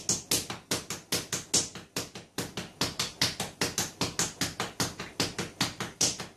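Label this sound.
fist punches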